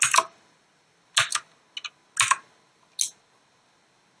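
Computer keyboard keys being typed slowly: a handful of separate keystrokes with pauses between them, stopping about three seconds in.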